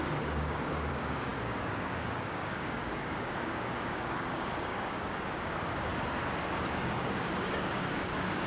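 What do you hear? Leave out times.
Steady road traffic rumbling along a busy city street.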